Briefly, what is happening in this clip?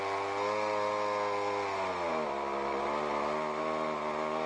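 KMD-2.5 model diesel, a 2.5 cc compression-ignition two-stroke, running warm with its propeller turning, a steady buzzing note that wavers slightly.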